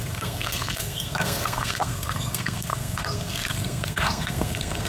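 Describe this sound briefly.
Metal ladle clinking and scraping against a large aluminium wok and a wire-mesh strainer while skimming boiling water, with the water bubbling and sloshing underneath.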